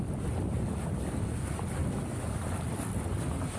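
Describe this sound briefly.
Strong wind buffeting the microphone, with water rushing along the hull of a small sailboat under way: a steady, mostly low rumble.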